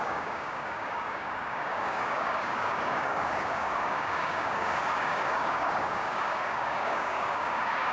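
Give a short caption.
Road traffic: cars driving past at speed, a continuous rush of tyre and engine noise that swells and eases as vehicles go by.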